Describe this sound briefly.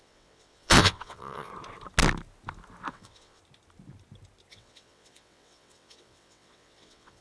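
Band-powered speargun firing underwater.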